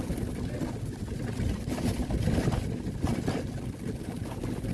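Wheels of a collapsible canvas wagon rolling along, a continuous uneven rumble and rattle heard from inside the wagon bed.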